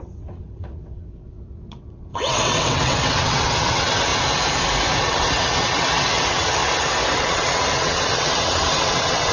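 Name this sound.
hair styler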